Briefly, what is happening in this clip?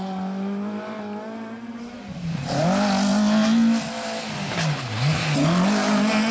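Rally car engine revving hard through tight corners, its pitch rising and falling as the driver lifts off and changes gear.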